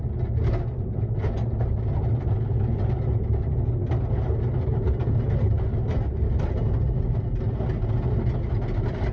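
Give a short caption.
Ride-on miniature railway train running, heard from the coach just behind the locomotive: a steady low rumble from the wheels on the track, with scattered clicks and knocks throughout.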